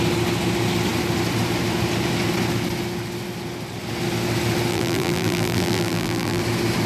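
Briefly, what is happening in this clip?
Sonalika 750 tractor's diesel engine running steadily while driving a straw reaper, the engine's drone mixed with the reaper's machinery running at a steady pitch.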